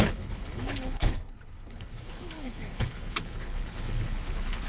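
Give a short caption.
Clicks and knocks from the fire engine's cab as the crew climbs out.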